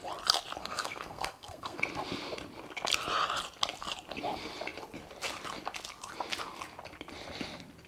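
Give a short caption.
A person chewing a burger and fries close to a clip-on microphone: wet mouth smacks with irregular sharp clicks and crunches.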